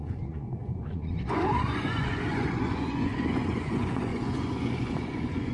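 Traxxas X-Maxx electric RC monster truck setting off about a second in: its brushless motor whines and its tyres run over dirt. Before that, light regular ticks of footsteps.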